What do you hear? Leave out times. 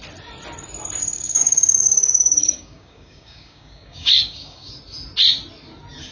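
Caged finches calling.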